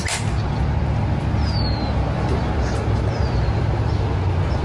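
Aluminium hard-seltzer can cracked open with one sharp pop as it is shotgunned, the tab opened while the mouth is on the punctured side. After it comes a steady low background rumble, with a short high falling whistle, like a bird call, every couple of seconds.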